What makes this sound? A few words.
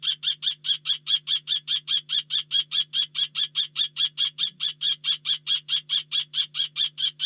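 kestrel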